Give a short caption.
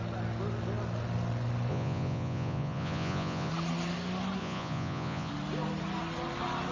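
Two diesel pickup trucks at a drag strip start line, one a 2005 Dodge Ram 2500 with the 5.9 Cummins. Their engines run at held revs while staging, stepping up and down in pitch.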